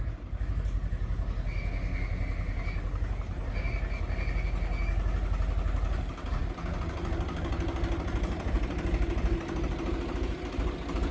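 Swaraj 735 FE tractor's three-cylinder diesel engine running with a steady low chugging as it tows a trailer loaded with gravel, the sound dipping briefly about six and a half seconds in.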